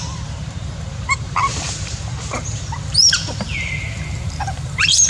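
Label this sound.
monkey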